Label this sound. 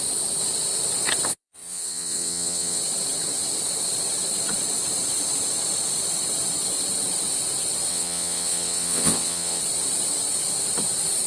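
insects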